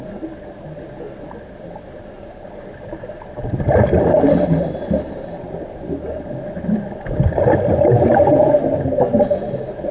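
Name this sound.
diver bubbles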